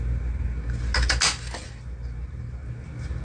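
Handheld craft paper punch (a small bloom punch) snapping down through stamped cardstock: a quick run of sharp clicks a little over a second in, over a low steady hum.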